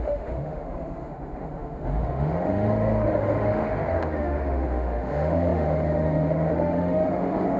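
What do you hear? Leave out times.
UAZ off-road vehicle engines, a UAZ-452 and a UAZ-469, revving up and down as they crawl through mud and ruts, the engine pitch rising and falling again and again.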